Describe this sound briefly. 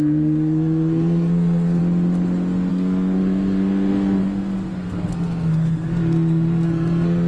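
Volkswagen Golf Mk5 GTI's turbocharged 2.0-litre four-cylinder engine pulling hard at high revs, heard from inside the cabin.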